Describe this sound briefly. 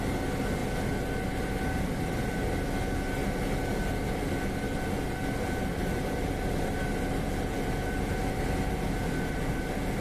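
Sikorsky S-92 helicopter heard from inside the cockpit while taxiing: a steady drone of the rotors and twin turboshaft engines, with several steady high whining tones over it.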